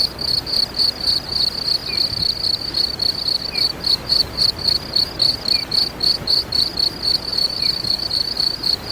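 Insects chirping in a steady, rapid pulsing rhythm, about four pulses a second, with a few faint short chirps every couple of seconds.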